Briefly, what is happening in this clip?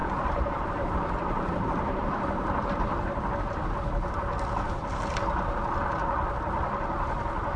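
Steady road and wind noise from riding a fixed-gear bicycle, with a constant hum underneath and a few sharp ticks.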